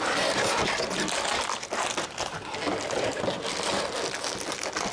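Plastic wrapping crinkling as bagged trellis pieces are handled and set down, followed by lighter rustling, scraping and a few sharp knocks as a molded-pulp cardboard packing insert is lifted out of the box.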